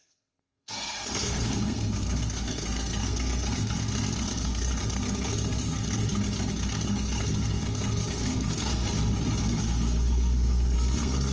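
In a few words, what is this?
car engine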